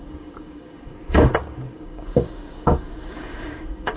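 Knipex lineman's pliers cutting through steel-armored AC cable: one loud sharp crack about one and a half seconds in as the jaws break through, then a few lighter clicks and knocks of metal.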